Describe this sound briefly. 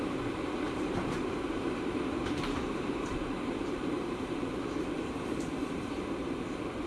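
A steady whirring hum of a running fan, with a few faint clicks and one sharp click late on.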